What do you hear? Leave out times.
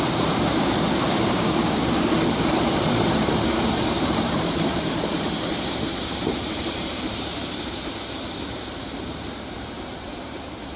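Railhead treatment train passing, hauled by a DRS Class 37 diesel locomotive with its English Electric V12 engine.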